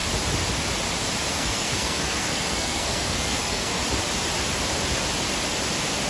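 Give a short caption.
Låtefossen waterfall and the white-water rapids below it, a steady rushing of falling and churning water.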